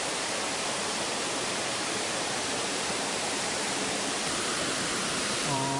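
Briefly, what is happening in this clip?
Waterfall pouring into a mountain stream: a steady, even rush of falling water.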